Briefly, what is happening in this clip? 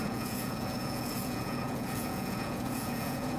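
DoAll vertical bandsaw cutting a metal plate along a contour: a steady rasp of the blade biting into the metal over the saw's constant running hum.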